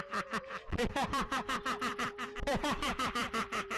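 A man's voice doing a ghost's menacing laugh: fast, even 'ha-ha-ha' pulses, about seven a second, with a steady low note held underneath from about a second in.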